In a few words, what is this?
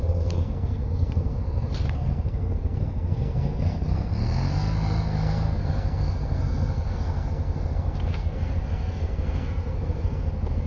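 ATV engine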